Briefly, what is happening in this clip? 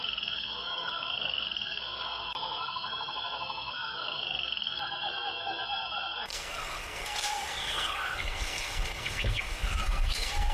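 A chorus of frogs croaking and trilling over fish ponds.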